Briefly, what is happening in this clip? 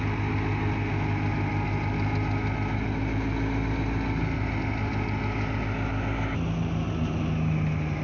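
Wheat thresher belt-driven by a Ghazi 65 hp diesel tractor, running at a steady working speed: a loud, even mechanical drone of the engine and the spinning threshing drum.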